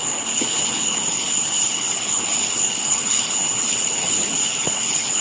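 Water at a rolling boil in a small pan over a side-burner rivet alcohol stove, making a steady bubbling hiss. Crickets trill steadily in the background.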